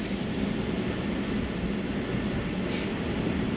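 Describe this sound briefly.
Steady road and tyre noise heard inside the cabin of a Tesla electric car pulling away and driving on a snowy road.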